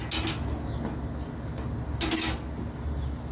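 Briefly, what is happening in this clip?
Metal tongs clacking against a grill grate while corn tortillas are turned: about ten sharp metallic clicks at uneven intervals.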